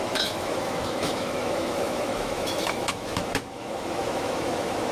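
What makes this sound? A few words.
kitchen clatter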